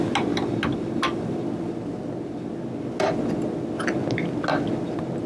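Scattered light clicks and knocks from the mechanism and plastic housing of an opened-up 1970s Kenmore sewing machine as its belt pulley and wheel are turned and handled by hand. The loudest is a sharp knock a little past two and a half seconds in, and a faint steady low hum runs underneath.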